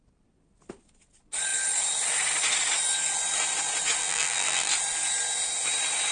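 Pen-style rotary carving tool with a fine bur running steadily, giving a high whine over a hiss as it grinds into linden wood. It starts abruptly about one and a half seconds in, after a near-silent moment with one faint click.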